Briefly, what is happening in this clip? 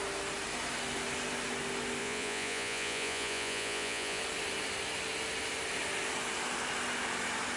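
S3-900 R22 freon refrigeration compressors and their electric drive motors running together.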